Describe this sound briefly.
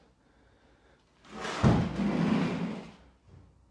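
A wooden door being pushed and swung open, with several scraping, knocking sounds.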